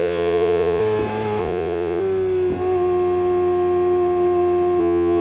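Kawasaki ZX-25R's 250 cc inline-four engine running through an Orion aftermarket exhaust, giving a high-pitched, buzzing note. The pitch eases down over the first three seconds, with a few brief dips, then holds steady.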